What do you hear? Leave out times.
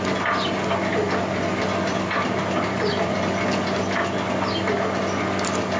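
Metal shaper starting up.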